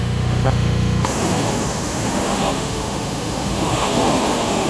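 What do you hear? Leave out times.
A pressure washer's engine running steadily.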